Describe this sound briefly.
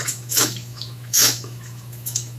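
Close-up eating sounds of mussels and shrimp in butter garlic sauce: chewing, with scattered wet smacks and clicks as shells and fingers are worked.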